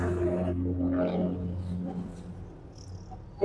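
A steady low motor hum that fades away over about three seconds, with speech returning near the end.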